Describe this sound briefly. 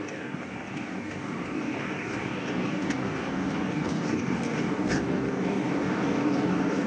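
Car engine idling with steady low cabin noise, broken by scattered, irregular sharp taps.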